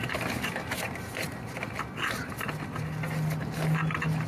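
Light scrapes and clicks of the air cleaner housing being fitted back over the carburetor, with a small cluster of sharper knocks near the end. A low steady hum comes in about three seconds in.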